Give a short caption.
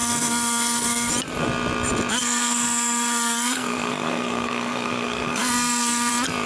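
A few knocks and taps of handling wood.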